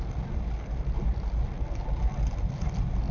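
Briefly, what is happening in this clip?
Swift Dzire driving on a rain-soaked road, heard from inside the cabin: a steady low rumble of engine and tyres, with a fainter hiss of rain and road spray over it.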